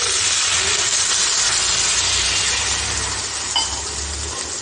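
Water poured into a hot kadai of fried mango pieces and spices, sizzling and hissing as it hits the hot oil, strongest in the first two seconds and then slowly easing. A brief click about four seconds in.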